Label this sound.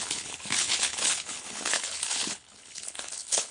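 bubble wrap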